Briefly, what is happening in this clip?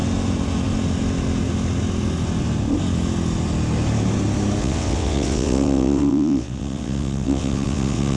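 Supermoto motorcycle engine revving hard under acceleration, its pitch climbing again and again.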